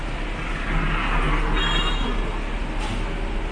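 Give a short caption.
City street traffic: the steady noise of cars going by.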